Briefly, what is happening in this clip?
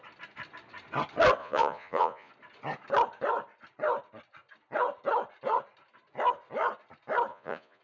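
Large dog barking loudly and repeatedly, in runs of short barks with brief pauses between them.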